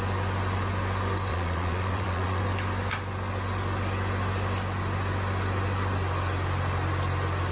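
Denbig portable air conditioner running with its compressor on: a steady low hum under fan air noise, its fan just set to low. A faint click about two and a half seconds in.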